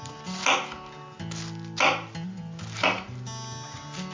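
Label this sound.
knife chopping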